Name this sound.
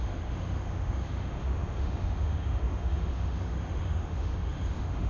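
road traffic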